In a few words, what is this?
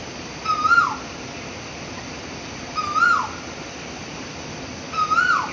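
animal call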